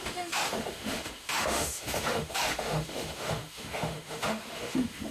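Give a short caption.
Long thin wooden rolling pins clacking against wooden boards and rolling thin flatbread dough.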